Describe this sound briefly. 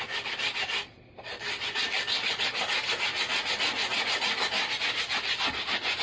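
A wooden axe handle being hand-sanded with a yellow sanding block: quick back-and-forth rasping strokes.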